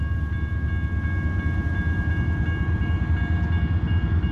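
Grade-crossing warning bell ringing steadily over the low rumble of an approaching freight train's diesel locomotives.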